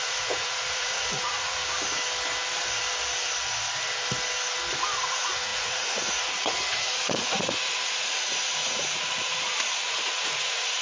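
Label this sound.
hiss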